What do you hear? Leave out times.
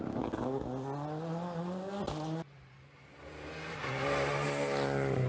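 Rally cars at full throttle: the engine note climbs in each gear and drops sharply at every upshift. The sound breaks off abruptly a few times as one car's run gives way to another's.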